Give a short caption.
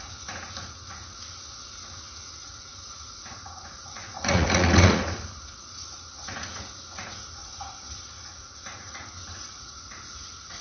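Chopped onions and garlic frying in a little oil in a nonstick frying pan, stirred with a wooden spatula: a faint steady sizzle with light scrapes and taps of the spatula on the pan.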